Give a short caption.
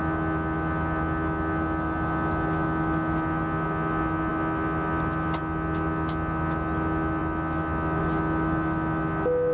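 Airbus A319 jet engines heard from inside the cabin: a steady drone with many fixed whining tones.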